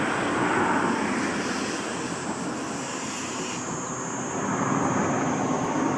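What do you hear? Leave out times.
Class C11 steam tank locomotive pulling out.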